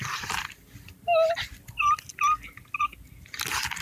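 Plastic binder sleeve pages crinkling as a page of cards is turned, once at the start and again near the end. In between come a few short high-pitched tones.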